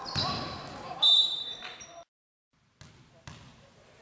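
Basketball play on a wooden sports-hall court: a ball bouncing, a sharp high squeak about a second in typical of a shoe on the floor, and a shout of "come on". The sound cuts off abruptly about two seconds in, then faint hall noise returns.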